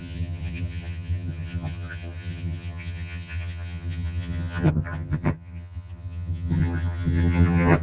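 Underwater sound of scuba divers: bubbling and gurgling from exhaled air, with a diver's garbled voice as he talks underwater with his regulator out of his mouth. It grows louder about four and a half seconds in and again near the end.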